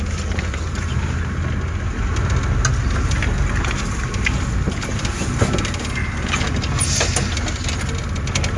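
Vehicle driving slowly over a rough sandy dirt track, heard from inside the cab: a steady low engine and road rumble with scattered knocks and rattles as it rides over the bumps.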